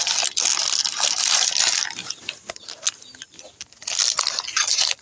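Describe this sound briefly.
Plastic bag crinkling and tearing in several spells.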